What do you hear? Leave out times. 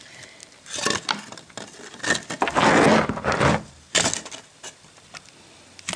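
Stiff clear plastic clamshell packaging being handled close up, crinkling and crackling in irregular bursts with sharp clicks and a few dull thuds.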